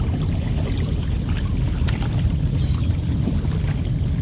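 Water trickling and lapping against a kayak hull as it moves, over a low rumble, starting about a third of half a second in after a brief hiss.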